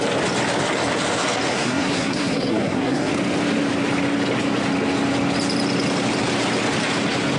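An engine running steadily at a constant speed, with an even droning hum.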